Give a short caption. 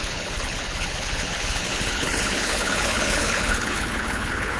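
Diesel tractor-style engine running steadily, with a low knocking beat.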